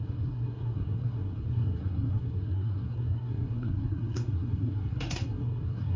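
Steady low background hum, with two faint clicks a little past the middle.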